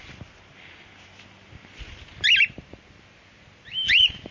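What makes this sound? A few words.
cockatiel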